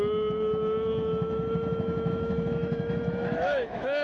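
A loud horn-like tone held steady on one pitch for about three seconds, then swooping up and down about one and a half times a second near the end, over arena crowd noise.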